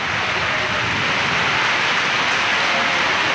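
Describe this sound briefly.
Audience applauding.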